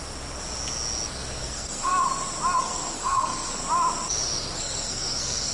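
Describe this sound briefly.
A bird calls four short times in quick succession, over a steady high-pitched chirring of insects.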